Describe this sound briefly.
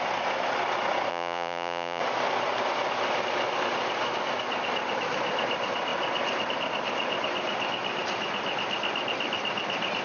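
Parked trucks' diesel engines idling, a steady mechanical noise.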